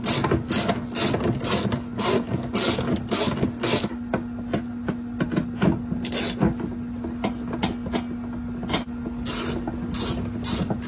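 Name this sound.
ratchet wrench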